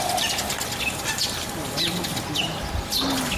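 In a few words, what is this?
bird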